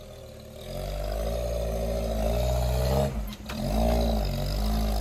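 Off-road 4x4's engine revving under load as it climbs a steep wall. The revs rise about a second in, drop briefly with a couple of knocks midway, then pick up again.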